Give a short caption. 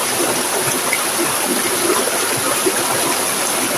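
Stream water pouring down a small rock cascade into a shallow pool: a steady splashing rush.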